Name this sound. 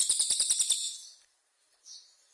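songbird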